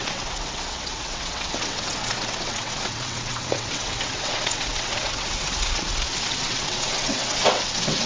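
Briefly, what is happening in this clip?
Takoyaki batter sizzling in hot takoyaki pans, a steady frying hiss that steps louder and quieter a few times.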